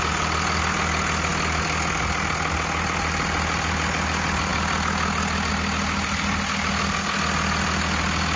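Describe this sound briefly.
Heavy vehicle engine idling steadily with a constant low hum.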